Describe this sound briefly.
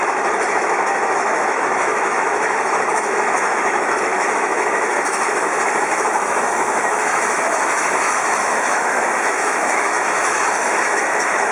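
Big Thunder Mountain Railroad mine-train roller coaster running along its steel track, heard from on board: a loud, steady noise of wheels on rail and rattling cars.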